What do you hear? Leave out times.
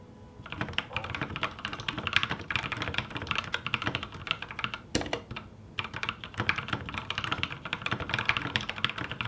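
Fast typing on a custom 60% mechanical keyboard with Novelkeys x Kailh Cream linear switches on an aluminium plate in a bamboo case: a dense run of keystroke clacks broken by a few brief pauses. The stabilized keys are a bit rattly.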